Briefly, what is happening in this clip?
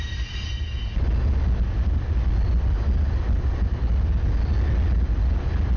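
Loud, steady low rumble of wind on the microphone over a flowing river.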